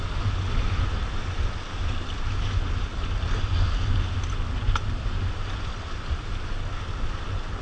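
Wind buffeting the microphone over the steady rush of river water.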